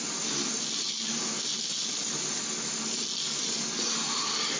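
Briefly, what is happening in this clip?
Dovo 6/8 straight razor scraping through lathered stubble on the neck in a series of short strokes, each a faint rasping hiss.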